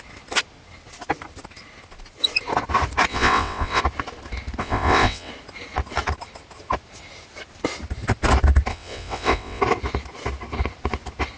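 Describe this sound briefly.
Glued wooden discs being slid onto a threaded steel rod and pressed into a stack: scattered light clicks and scrapes of wood on wood and metal, with two dull knocks as the stack is set down on the wooden worktop.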